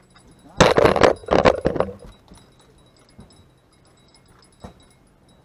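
A loud rattling clatter of quick knocks, starting about half a second in and lasting about a second and a half.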